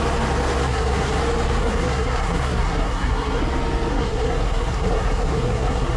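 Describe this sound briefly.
John Deere 6520 tractor's six-cylinder diesel engine running steadily under load while pulling a trailed field sprayer.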